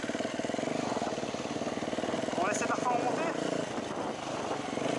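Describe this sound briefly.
Enduro dirt bike engine running as it is ridden along a dirt trail, its note rising and falling with the throttle, over a steady rush of wind noise on the microphone.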